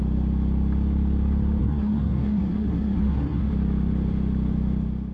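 Single-cylinder four-stroke engine of a 2001 Honda Biz 100 running steadily under load as the motorcycle climbs a steep hill.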